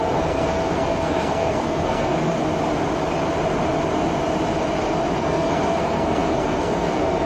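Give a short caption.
Metrowagonmash 81-series metro car running at speed, heard from inside.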